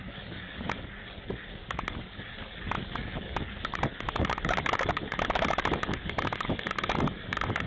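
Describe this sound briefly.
Mountain bike rolling over rough, packed snow, with the tyres crunching, the bike and camera clattering over bumps, and wind buffeting the microphone.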